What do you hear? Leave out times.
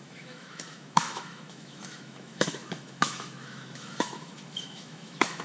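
Pickleball rally.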